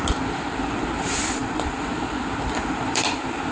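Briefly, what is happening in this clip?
Sharp clicks and taps of fingers working the plastic lid of a takeaway food container.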